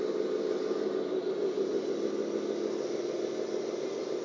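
JDM-196 radio-controlled rescue tow truck driving while towing another model truck on its wheel-lift, with a steady running whir.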